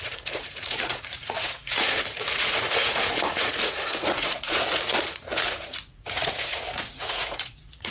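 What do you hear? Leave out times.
Paper and cardboard fast-food packaging rustling and crinkling in irregular bursts with short pauses: a paper wrapper and paper bag being smoothed and handled, Chicken McNuggets tipped out of their cardboard box and fries shaken from their carton.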